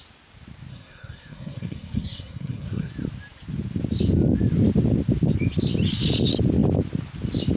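Rustling and crackling at a common myna nest as the adult leans in to its chicks, growing louder about four seconds in, with a short raspy hiss near six seconds. Faint chirps and a repeated warbling call from other birds sound behind it.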